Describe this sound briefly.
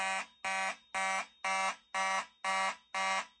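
Simplex and Faraday fire alarm horns sounding together after a Faraday pull station is pulled.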